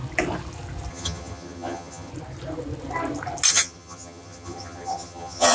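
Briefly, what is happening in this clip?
Curry gravy simmering in a pan, with scattered clinks and clatters of a utensil and a glass lid against the pan.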